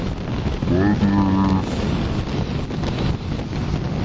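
Wind buffeting a helmet-mounted microphone on a moving motorcycle, over a low engine and road rumble. A short pitched tone that rises and then holds briefly sounds about a second in.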